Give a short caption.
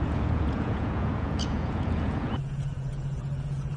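Steady low mechanical hum under a bed of background noise.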